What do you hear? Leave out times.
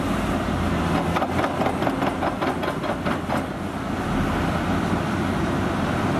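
Large diesel excavator engines running steadily under load while loading a dump truck.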